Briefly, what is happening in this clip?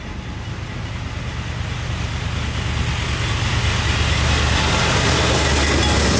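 CN freight train passing close by.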